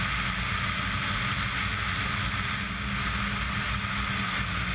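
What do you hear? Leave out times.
Beechcraft BE33 Debonair heard from a camera under the wing: a loud airflow rush over the engine's drone on the landing approach.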